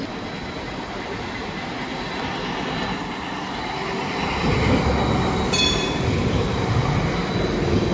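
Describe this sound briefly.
Basel low-floor city tram passing close by on street track.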